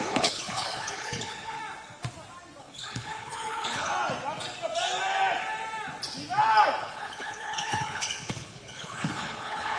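A basketball being dribbled on a hardwood court, heard as repeated bounces, with players' voices calling out across a large hall. The whole is quiet.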